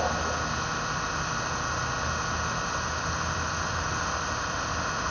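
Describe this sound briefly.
Small electric motor of a model overhead crane whining steadily as its hoist lowers a barrel on the hook.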